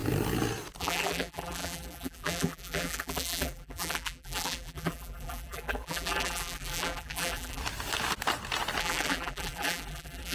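Packaging being torn open and unwrapped: plastic film and cardboard tearing, then bubble wrap crinkling and rustling in the hands, with many irregular sharp crackles.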